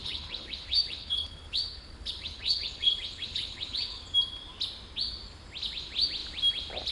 水上, Puli Township, Nantou County - Birds singing
Birds singing, Next to the woods